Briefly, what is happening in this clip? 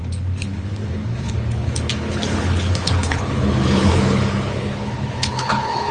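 Spanners and small steel clutch parts clinking and tapping as the clutch hub is worked on by hand.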